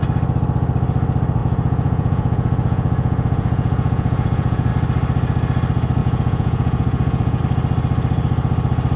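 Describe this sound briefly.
Kohler engine of a Toro LX460 lawn tractor running steadily, with the drive belt and variable-speed pulleys turning.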